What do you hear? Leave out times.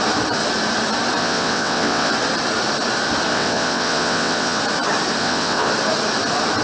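Steady hiss of factory-floor background noise, with a few faint clicks scattered through.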